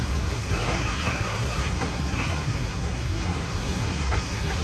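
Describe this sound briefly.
Diesel-hauled passenger train running past, a steady loud rumble with clicks of the wheels over the rails.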